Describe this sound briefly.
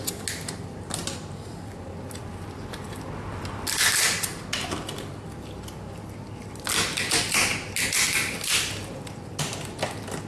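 Shells of par-boiled crayfish (rock lobster) tails being cracked and peeled off by hand: irregular bursts of crackling and snapping, in several clusters with short quiet gaps between.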